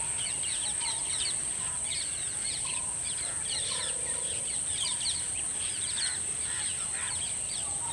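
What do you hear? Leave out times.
A chorus of birds chirping and calling over a steady, high-pitched insect buzz.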